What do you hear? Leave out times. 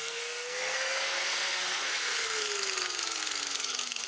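Angle grinder with a thin cutting wheel cutting through thick steel plate: a loud, continuous grinding with a motor whine that rises and falls in pitch as the wheel is pressed into the cut.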